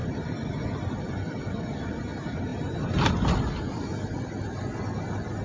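Road noise heard inside a moving car: a steady low rumble of tyres and engine, with one brief louder swell about halfway through.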